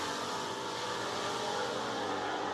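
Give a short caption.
Drag-race car engines revving hard, the pitch climbing and falling.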